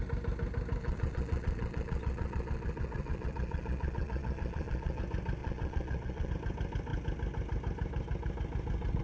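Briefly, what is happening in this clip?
Two-wheel walking tractor's single-cylinder diesel engine running steadily with a fast, even chugging while it pulls cage wheels through a wet rice paddy.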